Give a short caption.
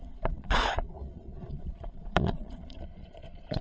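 Underwater fish call made by plucking a speargun's rubber bands.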